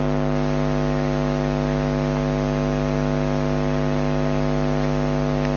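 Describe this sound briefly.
Steady electrical hum: a low buzz with a stack of steady overtones that never changes.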